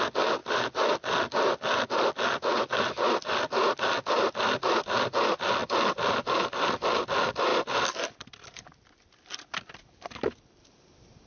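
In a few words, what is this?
pocket chainsaw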